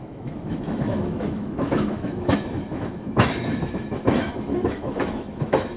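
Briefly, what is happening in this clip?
Passenger-train coach wheels running over rail joints and points.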